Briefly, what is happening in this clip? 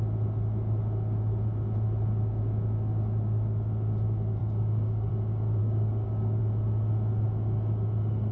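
Airbus A330-300 cabin noise heard at a window seat in flight: the steady, loud drone of its Rolls-Royce Trent 700 engines and the airflow, dominated by a deep constant hum.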